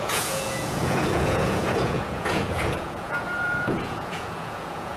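Sliding doors of an Enshu Railway electric train closing at a station stop: a sudden hiss of air, a rush of door movement, then a few knocks as the doors shut, with a short beep just before they settle.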